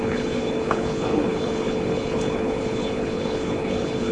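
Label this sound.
hum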